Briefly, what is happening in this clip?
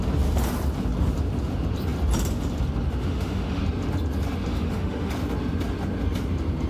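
Ship-to-shore container crane at work, heard from the operator's cab: a steady low rumble from the hoist and trolley drives, with frequent clicks and knocks, as a container is lifted out of the ship's hold and carried over the wharf.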